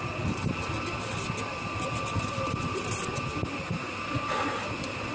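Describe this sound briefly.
Steady hum of running workbench equipment with a faint constant whine, and scattered light clicks and taps from tools working on a phone motherboard.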